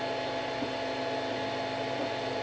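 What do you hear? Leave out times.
Cocoon Create (Wanhao Duplicator i3) FDM 3D printer printing a part. Its stepper motors buzz and whir as the print head moves, over the steady hum of its cooling fans, giving several constant tones.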